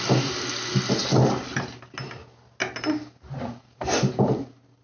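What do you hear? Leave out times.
Water tap running steadily.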